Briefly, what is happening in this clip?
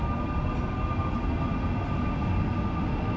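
SNCB electric multiple unit running past along the platform: a steady rumble of wheels on rail, with a thin, high, steady whine over it.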